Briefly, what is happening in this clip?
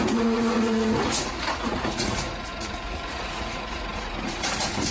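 Vinyl cutting plotter at work on a sticker.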